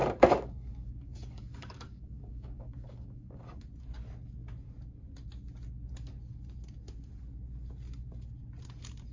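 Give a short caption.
Rigid clear plastic packaging tray of a Pokémon card collection being handled and pried open: scattered clicks, taps and crinkles of the plastic.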